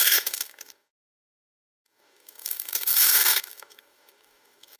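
Crisp, crunchy food being bitten and chewed close to the microphone: a crackling crunch that fades out about a second in, then a second crunching bite about two and a half seconds in, lasting about a second and a half.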